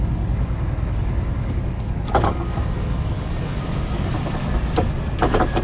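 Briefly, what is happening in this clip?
Scania R-series truck's diesel engine running, heard from inside the cab.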